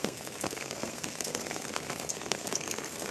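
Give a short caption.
Steady rain falling, with many individual drops ticking throughout.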